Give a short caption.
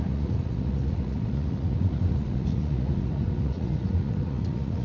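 Steady cabin noise inside an Airbus A320 descending to land: an even, low rumble of the engines and the airflow over the fuselage, with a faint steady hum.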